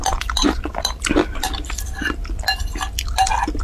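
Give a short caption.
Close-miked eating sounds: a person chewing and biting spoonfuls of fried rice, with a metal spoon clinking and scraping against a glass bowl.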